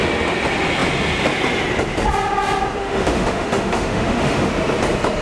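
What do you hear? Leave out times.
New York City subway train running on elevated track, its motors whining steadily lower in pitch as it slows, over a continuous rumble and clatter of steel wheels on rail.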